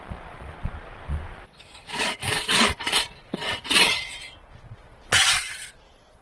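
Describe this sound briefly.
Hand saw cutting into the top of a wooden post to make a notch for a rafter. A quick run of about six rasping strokes is followed, after a short pause, by one longer stroke. Wind rumbles on the microphone before the sawing starts.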